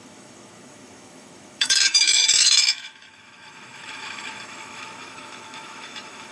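Handmade lampwork glass spinning top launched onto a plate: about one and a half seconds in, a rapid clatter of glassy clinks for about a second as it lands and skitters, then a steady, quieter whir with a faint ring as it spins on its point.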